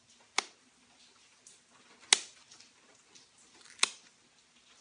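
Steel-tipped pressure flaker working the notch of a stone arrowhead: three sharp clicks, spaced roughly one and a half seconds apart, as small flakes snap off the edge under pressure.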